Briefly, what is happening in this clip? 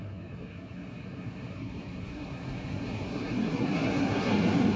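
Electric-hauled Intercity passenger train passing through without stopping.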